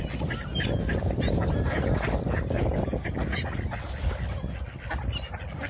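A close-packed flock of mallards quacking and calling while being fed, with many short high calls over a dense low clamour and a louder burst of noise just before the end.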